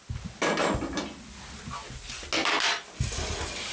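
Aluminium cooking pot and kitchenware clattering as they are handled and set down, two sharp clatters about two seconds apart.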